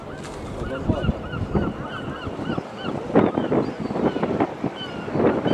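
Gulls calling in a rapid series of short, yelping calls over harbour background noise, with louder noisy bursts about three and five seconds in.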